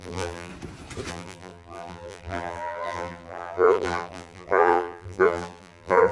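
Bark-like animal calls that come and go, with four loud, short ones in the second half.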